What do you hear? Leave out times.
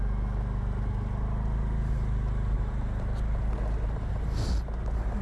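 A small motor scooter being ridden.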